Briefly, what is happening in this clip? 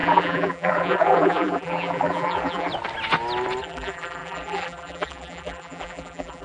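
Wild animals calling during a clash between hippos and a lion.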